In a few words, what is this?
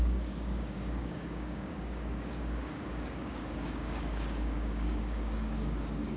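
pencil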